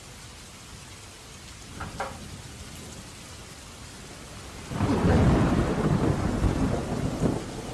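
Steady rain, then a sudden loud thunderclap about five seconds in that keeps rumbling deeply.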